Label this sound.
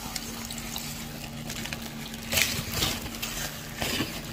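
chewing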